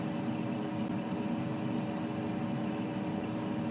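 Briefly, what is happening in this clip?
Basket air fryer running: a steady whir from its fan with a low hum that holds two even tones, unbroken throughout.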